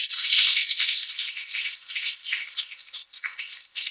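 Fresh curry leaves sizzling and spluttering in hot oil with mustard seeds and cumin: a tempering being fried. The sizzle is loudest at first and dies down, with scattered crackles.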